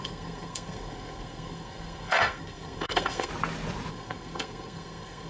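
Tableware handled while tea is made: one sharp clink about two seconds in, followed by a few light taps and clicks.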